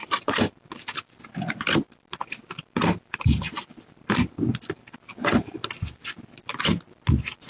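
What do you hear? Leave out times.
Trading cards being sorted by hand: faint, irregular clicks and soft slaps of card edges and faces against one another, with light rustling in between.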